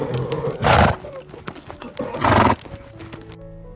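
Zebra calling: two rough, breathy calls about a second and a half apart.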